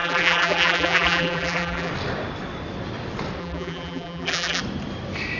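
Spectators' applause tailing off over the first couple of seconds. In the quieter hall that follows, a few short, sharp sounds from play on the badminton court come in the second half.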